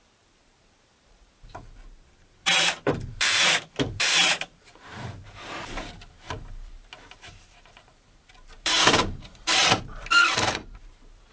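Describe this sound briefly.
Timber framing work on a pallet-wood A-frame: wooden boards and rafters knocked into place, in clusters of three sharp wooden knocks.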